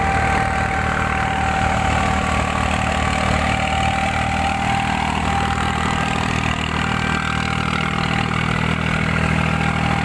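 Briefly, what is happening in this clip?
Eicher 485 tractor's three-cylinder diesel engine running steadily, driving a thresher, with the machinery's continuous hum.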